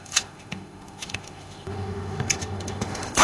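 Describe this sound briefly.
Sharp bangs of a toy revolver being fired.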